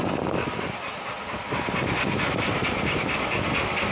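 Pit bull panting hard after exercise: quick, even breaths, about five a second, clearest in the second half. A louder, close rush of breath at the very start.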